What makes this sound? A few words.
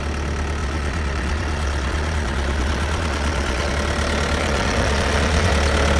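diesel engine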